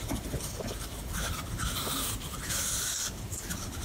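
Cavalier King Charles Spaniel puppy chewing and crunching a slice of raw green apple, faint, with a few louder crunches in the middle.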